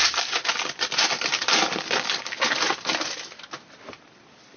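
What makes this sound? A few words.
foil wrapper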